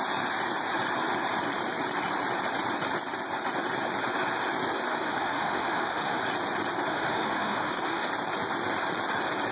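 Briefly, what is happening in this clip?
"Perfect Silence" consumer firework fountain, a type sold as a quiet fountain, burning with a steady hiss as it sprays sparks.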